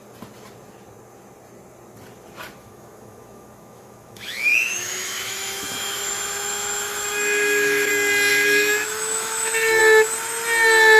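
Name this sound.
rotary tool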